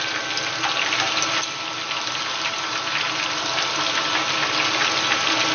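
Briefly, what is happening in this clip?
Kakiage, a battered vegetable and seafood fritter, sizzling steadily as it deep-fries in hot oil in a steel wok. A steady hum runs underneath, and there are a few brief clicks.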